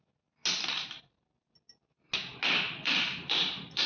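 Shards of a terracotta clay pot being snapped and knocked against a concrete floor: one sharp crack about half a second in, then a quick run of about six clacks near the end.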